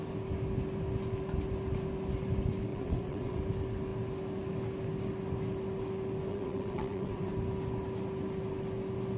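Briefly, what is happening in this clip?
A large pan of hot oil deep-frying banana chips, with a steady sizzle under a constant machine hum.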